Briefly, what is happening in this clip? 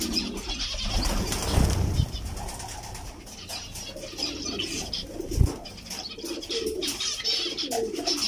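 Aviary birds calling: many short, high zebra finch chirps over repeated, wavering low cooing from a dove.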